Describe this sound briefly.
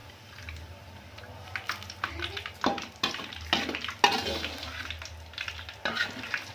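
A metal ladle and spatula scraping and knocking against an aluminium wok and a wire-mesh strainer as fried shallots are stirred and scooped out of the oil.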